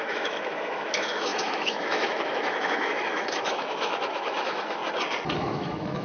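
Electric heat gun running steadily, blowing hot air to shrink heat-shrink tubing over a wiring joint. It cuts off near the end.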